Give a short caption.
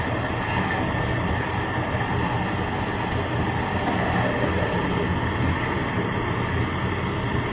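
Countertop electric blender running steadily at a constant speed, pureeing chopped ginger, turmeric and onion into a smooth paste.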